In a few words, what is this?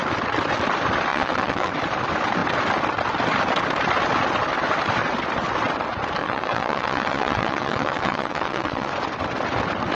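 wind noise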